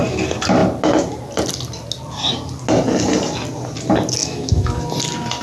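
Kadhi being served from a pot onto a plate with a wooden spoon: soft wet plops and squelches of the thick gravy and pakoras, with a few light knocks of the spoon against the pot and plate at irregular intervals.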